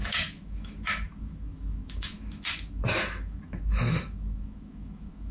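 Hand caulking gun being squeezed to press construction adhesive out of a tube: a series of short, irregularly spaced clicks and pops from the trigger and plunger and from the glue squirting out.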